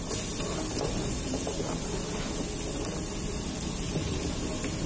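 Chopped onion and garlic frying in butter in an aluminium pot: a steady sizzle, with a light tap about a second in.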